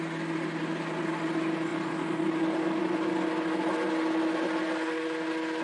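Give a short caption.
Hand-held stick blender running in a stainless steel bowl, a steady motor hum over churning liquid as it blends lye solution into the soap oils.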